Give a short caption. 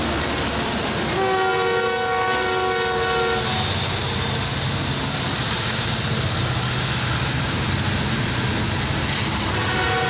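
Diesel freight train passing.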